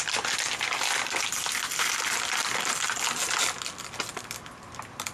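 Plastic snack bag of wasabi-coated peanuts crinkling in a rapid, irregular crackle as it is handled and pulled open, dying away about four seconds in.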